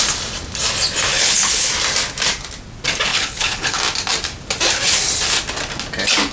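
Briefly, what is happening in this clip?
Knife cutting through the tape on a styrofoam box, with styrofoam scraping and rustling and many irregular sharp clicks.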